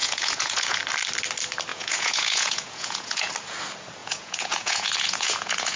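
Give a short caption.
Clear plastic packaging bag crinkling and crackling as it is handled and pulled at to get it open.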